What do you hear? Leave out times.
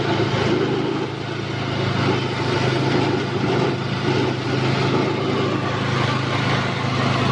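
Small engine running steadily, driving a sugarcane juice press while cane stalks are fed through its steel rollers.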